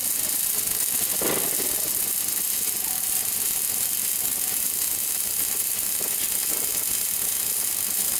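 Automatic pipe welding machine's MIG torch welding a pipe seam: a steady arc hiss and sizzle over a low hum, with one brief louder sound about one and a half seconds in.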